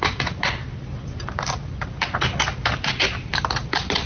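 A knife cutting through the extra-crispy skin of skillet-fried chicken. It makes a run of small, sharp, irregular crunching crackles, sparse at first and coming thicker from about one and a half seconds in.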